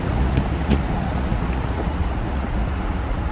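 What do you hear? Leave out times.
Road traffic on a wide city arterial road: cars and other motor vehicles pass in a steady stream, with a low engine hum. Louder passes swell and fade several times.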